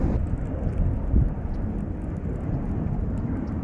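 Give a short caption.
Wind buffeting the microphone: a steady low rumble that swells and eases with the gusts.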